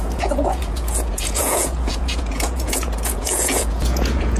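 Close-up eating sounds: slurping cold soybean-broth noodles (kongguksu) from a bowl twice, with chewing and small clicks between.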